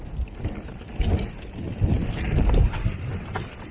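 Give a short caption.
Mountain bike rolling down rocky, leaf-strewn singletrack: tyres crunching over dirt, leaves and rocks, with repeated knocks and rattles through the frame and wind noise on the microphone. It ends in a louder clatter as the rider goes down in a crash.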